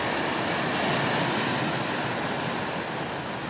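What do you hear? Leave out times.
Ocean surf breaking on a rocky shore and washing over the stones.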